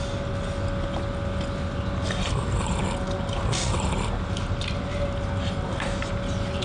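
Eating sounds: spoons clinking against ceramic bowls, slurping of meatball soup, and chewing, as scattered short clicks and slurps over a steady low hum.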